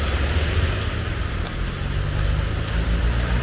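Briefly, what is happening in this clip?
Motor traffic: a steady low rumble.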